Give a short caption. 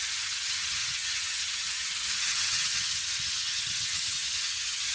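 Steam locomotive hissing loud and steady: a small 0-6-0 steam switcher, Ohio Power & Light No. 3, letting off steam while standing.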